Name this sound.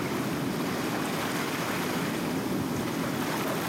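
ocean waves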